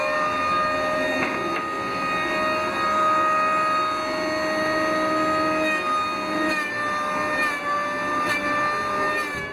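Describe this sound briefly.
Handheld electric power tool running with a steady motor whine as it cuts down the edges of wooden ship's frames to fair them.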